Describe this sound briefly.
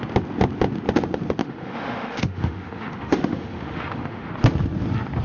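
DM5250 Star Charger consumer firework going off: a continuous dense crackle and hiss with frequent sharp bangs, often several in quick succession, for the whole of the firing.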